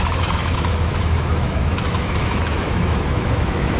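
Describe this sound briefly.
Steady outdoor city ambience: a constant low rumble under a wash of broad noise.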